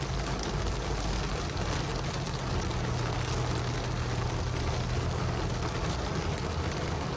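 Heavy rain pelting a car's windshield and roof, heard from inside the cabin, over the steady low hum of the car's engine.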